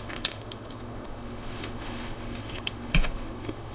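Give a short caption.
Close-miked chewing and mouth clicks of a person eating soft scrambled eggs and bread.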